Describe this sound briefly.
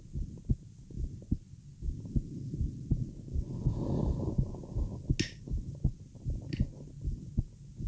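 A woman's fast heartbeat heard through a Littmann stethoscope with a microphone on it: a steady run of low, muffled thumps.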